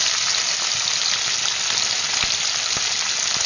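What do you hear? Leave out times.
Fish steaks frying in hot oil in a black iron wok: a steady sizzle with fine crackling throughout.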